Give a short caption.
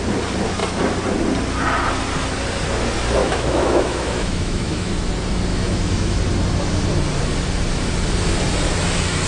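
High-pressure car wash wand spraying water onto a car body: a steady, loud hiss over the low hum of the wash pump, for the first clear-water rinse.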